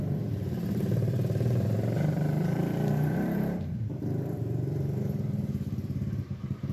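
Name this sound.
vehicle engine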